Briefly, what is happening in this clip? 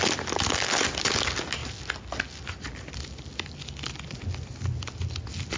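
Thin plastic packaging being crinkled and torn open by hand.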